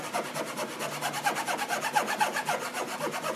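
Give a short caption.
Hand saw cutting through wood with rasping back-and-forth strokes, in several runs that stop and start abruptly.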